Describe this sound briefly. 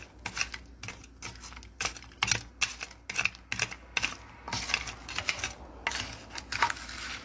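Wooden spatula scraping and tapping against a glass baking dish as cubed sweet potatoes are tossed: an irregular run of clicks and scrapes.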